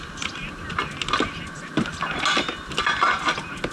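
Plates and camp cooking gear clinking and knocking as they are handled and set down on a picnic table: a string of short, sharp knocks and clinks, loudest about three seconds in.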